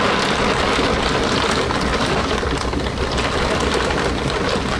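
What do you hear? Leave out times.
Heavy rain from a thunderstorm beating on a window pane, a steady hiss with many small ticks of drops striking the glass.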